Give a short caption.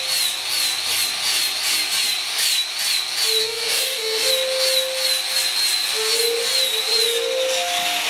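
Electric angle grinder grinding wood: a steady high whine over a hiss, wavering in pitch as the disc is pressed into the wood.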